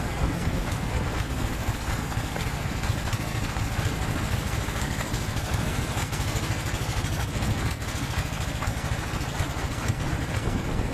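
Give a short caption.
A sawmill's band saw and the engine that drives it running steadily while a long hardwood plank is ripped: a constant drone with a fast, even beat under a dense, hissing sawing noise.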